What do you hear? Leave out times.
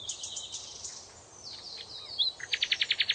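Songbirds singing: a run of repeated high chirps.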